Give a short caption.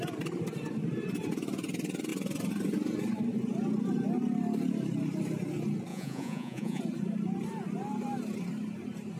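Many motorcycles and scooters riding slowly past in a procession, their engines running together, with voices shouting over the traffic noise.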